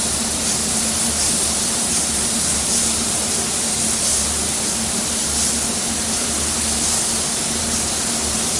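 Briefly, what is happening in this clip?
Automotive paint spray gun hissing steadily as it sprays a reduced blend coat onto a fender.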